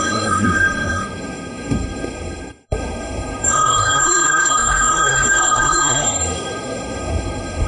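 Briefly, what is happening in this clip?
A telephone ringing.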